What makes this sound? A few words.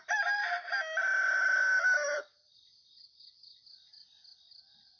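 rooster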